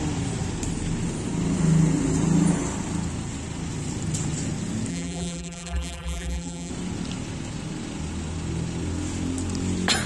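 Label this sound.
motor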